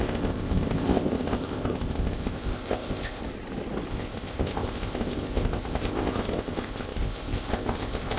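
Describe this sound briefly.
Wind buffeting the microphone over the rumble of knobby mountain-bike tyres rolling down a dry dirt singletrack, with scattered short knocks and rattles from the bike over roots and stones.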